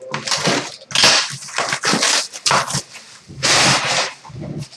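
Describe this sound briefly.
A cardboard hockey card box being opened and its packs handled and torn open: a long string of short crinkling, rustling and tearing noises of wrappers and cardboard, with small knocks on the glass counter.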